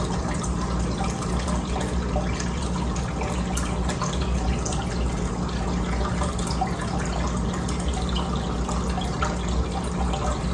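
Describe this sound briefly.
Aquarium disc air stone bubbling steadily, a continuous fizz of fine bubbles with scattered small pops, over a low steady hum.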